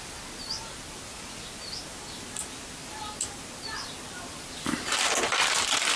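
Small plastic parts bag crinkling as it is picked up and handled, starting about five seconds in, loud and crackly. Before it, a few faint light clicks.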